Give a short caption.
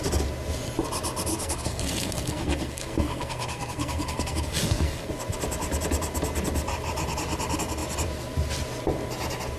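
Coloured pencil scratching faintly across paper as a drawing is shaded in, with small ticks here and there.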